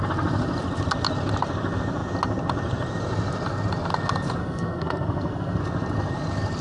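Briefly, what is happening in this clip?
Steady low hum of a vehicle idling, heard from inside its cab, with about a dozen sharp, irregularly spaced taps of light rain striking the vehicle.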